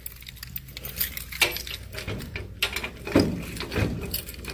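A bunch of keys on a keyring jangling in hand, with many small, sharp metallic clinks, as a key is brought to the cabinet's lock.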